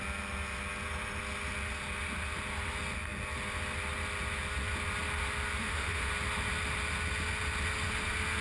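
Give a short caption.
Stock outboard racing engine of an A-Stock hydroplane running flat out, a steady high engine note heard from on board, with wind and water rushing past the hull.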